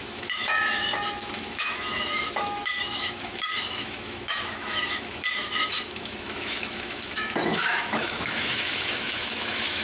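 Metal spatula scraping shrimp off a plate into a pot of frying rice, striking about once a second with a short metallic ring each time, over a steady sizzle. From about six seconds in, the strikes give way to continuous stirring and scraping in the pot as the shrimp are mixed into the rice.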